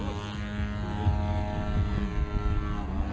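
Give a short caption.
Radio-controlled model airplane's engine and propeller running at high power through aerobatic passes. Its pitch sweeps down and back up several times as it passes and climbs.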